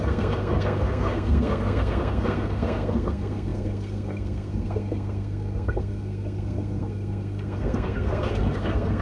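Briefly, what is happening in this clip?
Miele W1 front-loading washing machine drum tumbling a wet load of laundry, with sloshing water over a steady low hum.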